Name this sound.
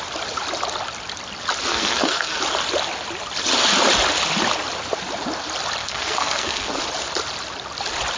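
lake waves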